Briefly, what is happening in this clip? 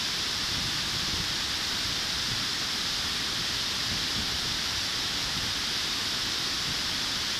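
River water pouring over a low concrete weir and churning below it: a steady, unbroken rush with a low rumble underneath.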